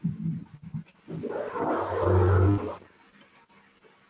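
Rough, garbled sound coming over a video call from an attendee's unmuted microphone: a few short low sounds, then a louder noisy burst about a second and a half long.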